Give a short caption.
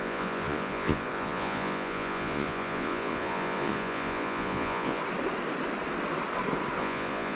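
Steady rush of creek water flowing past.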